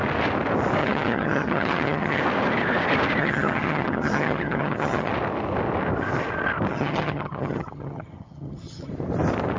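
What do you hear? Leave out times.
Wind buffeting a phone's microphone while riding at speed.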